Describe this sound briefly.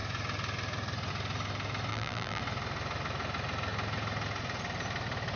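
Mahindra DI diesel tractor engine running at low, steady revs as the tractor creeps along in first gear.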